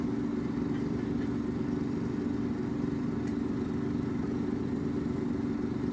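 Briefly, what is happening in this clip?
An engine runs steadily throughout while a truck tire is aired up through a compressed-air hose.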